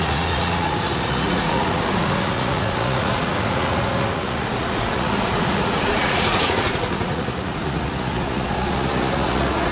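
Vehicle engine running with road noise, heard from inside the cab while driving.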